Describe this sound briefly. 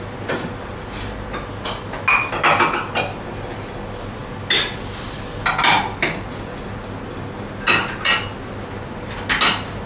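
Crockery and cutlery clinking.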